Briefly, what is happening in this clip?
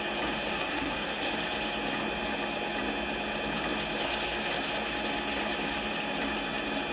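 Mini lathe running steadily under load, a constant whirring with a steady gear whine, as a parting blade in a spring tool holder cuts into a 1-1/4 inch 1018 steel rod.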